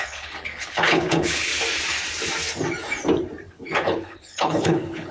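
Steel box spanner with a tommy bar being fitted onto and turned on the 19 mm nuts of a power tiller's rotary bearing housing: sharp metal clicks and clinks, with a longer scraping noise about a second in.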